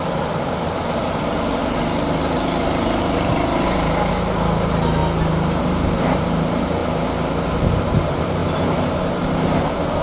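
Steady low mechanical hum and noise, with two soft knocks about seven and a half seconds in.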